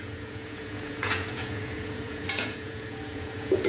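A utensil knocking lightly against a saucepan three times, about a second and a quarter apart, while crushed pepper is added to boiling banana cubes. A steady low hum runs underneath.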